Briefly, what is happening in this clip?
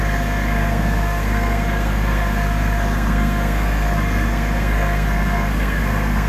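Compact front-loader tractor's engine running steadily as the tractor drives along, at an even, unbroken level.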